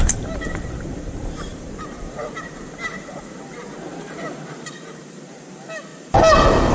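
Geese honking over and over, faint and distant at first, then much louder from about six seconds in. A few sharp knocks near the start.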